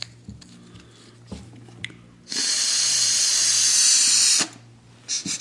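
Air blown through the narrow bore of a hollowed-out carrot pipe: a loud rushing hiss lasting about two seconds, then a shorter fluttering puff near the end. Before it come a few faint clicks of a metal probe scraping out the carrot.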